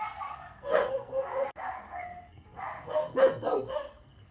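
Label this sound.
dog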